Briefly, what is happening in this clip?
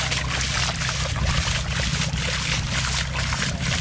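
Hands sloshing and scooping in shallow muddy water, with repeated small splashes and trickles throughout, over a steady low hum.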